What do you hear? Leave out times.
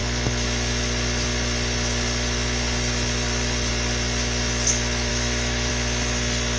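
Steady electric hum of aquarium equipment such as an air pump, with many even overtones, broken by a few faint clicks.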